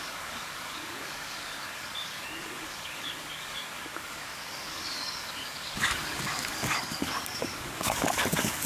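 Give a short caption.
Dogs galloping close by on dry grass.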